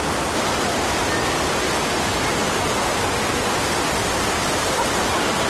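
Steady, loud rush of water from a surf-simulator wave ride, a thin sheet of pumped water streaming up the sloped ride surface and spraying as a bodyboarder rides on it.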